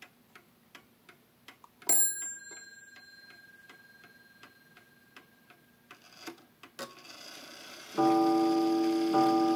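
Sessions mantle clock's bell-and-gong movement, ticking about four beats a second as its hands are turned. About two seconds in, the half-hour bell strikes once and rings out. After a click, the coiled gong begins striking the hour near the end, two strokes about a second apart.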